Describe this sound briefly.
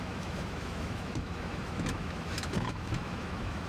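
Steady low rumble of a car engine heard inside the vehicle's cabin.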